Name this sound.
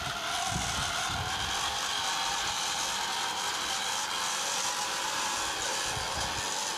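model train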